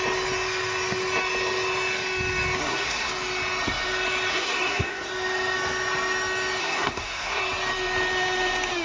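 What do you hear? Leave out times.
FOXNOVO 6000Pa wet/dry 12-volt car vacuum running steadily with a high motor whine as its nozzle works the floor carpet, with occasional clicks.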